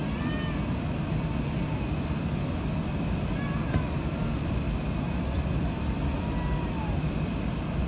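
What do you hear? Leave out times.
Steady low rumble inside the cabin of an Airbus A380-861 taxiing on its Engine Alliance GP7200 engines, with a faint steady high whine over it. A few faint short squeaks sound over the rumble.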